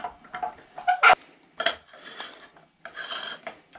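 Metal telescope parts clinking and scraping as a camera and filter wheel are unscrewed and lifted off a refractor's focuser. There are a few sharp clicks in the first two seconds, the loudest about a second in, then softer rubbing.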